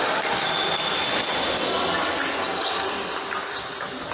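Table tennis hall ambience: scattered sharp clicks of ping-pong balls striking bats and tables, over a steady background of voices.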